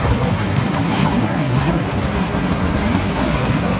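Vehicle engines running steadily, with wind buffeting the microphone.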